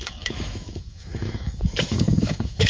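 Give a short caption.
Handling noise from work on a convertible soft top's rail and cable.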